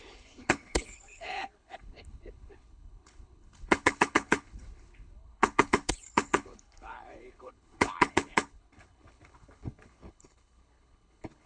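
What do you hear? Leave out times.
Airsoft guns firing.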